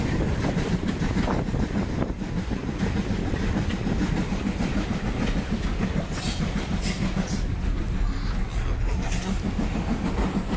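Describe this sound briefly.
Passenger train running along the line, heard from a carriage window.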